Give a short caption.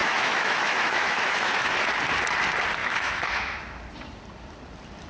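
Audience applauding in a concert hall.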